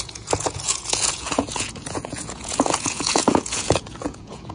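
Plastic shrink-wrap and a small cardboard model-car box being torn open by hand: crinkling and tearing with irregular crackles and clicks, the sharpest a little past the middle.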